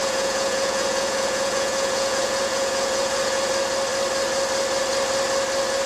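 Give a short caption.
Milling machine running with an end mill side-cutting a model engine's connecting-rod blank held in a vise: a steady machine whine with chip-cutting noise.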